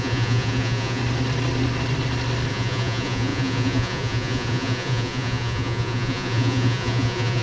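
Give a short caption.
Small three-jaw metal lathe running steadily, with a constant loud hum from its motor and gearing.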